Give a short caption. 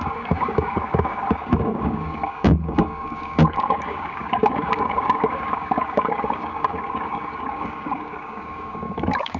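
Swimmer's front-crawl strokes heard underwater: muffled splashing and bubbling with a steady hum underneath and a few sharp knocks.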